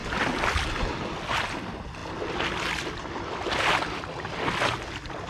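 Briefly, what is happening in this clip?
A person wading through shallow swamp water.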